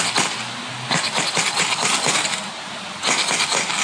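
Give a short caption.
Ferro rod fire steel scraped hard with a metal striker: about five bursts of quick scraping strikes.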